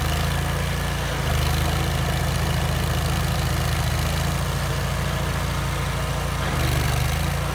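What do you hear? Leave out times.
Vermeer stump grinder's engine running steadily under load while its cutter wheel chews into a stump and the soil around it. The engine note shifts briefly a few times as the load changes.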